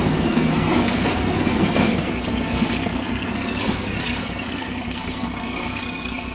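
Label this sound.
diesel locomotive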